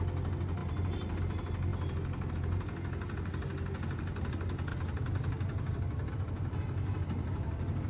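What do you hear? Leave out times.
Diesel tractor engine running steadily at idle close by, a Massey Ferguson 241 DI with its three-cylinder diesel, while a JCB backhoe loader's engine runs alongside.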